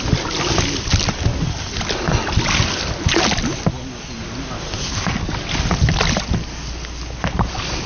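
An inflatable boat being rowed: oar strokes in the water with irregular small knocks and clicks from the oars.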